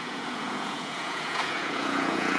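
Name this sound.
engine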